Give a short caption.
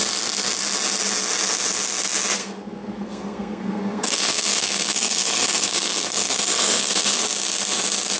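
MIG welding arc crackling steadily as a bead is run on flat steel strip.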